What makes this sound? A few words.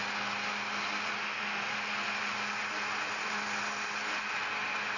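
blender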